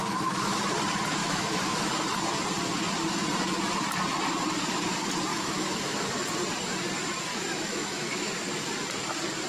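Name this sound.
ambient noise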